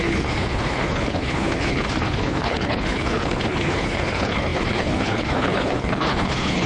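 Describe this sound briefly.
Dirt bike engine running hard at street speed.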